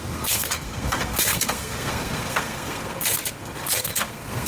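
Shoe-factory machinery: sharp, irregular clacks, about eight in all, over a steady low machine hum.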